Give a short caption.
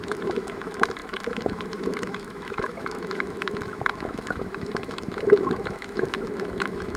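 Underwater sound: a muffled, steady water noise with a constant scatter of sharp clicks and crackles.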